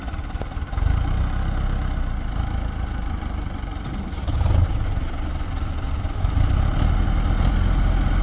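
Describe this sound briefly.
Tractor diesel engines running hard under load while towing a Mahindra tractor out of mud.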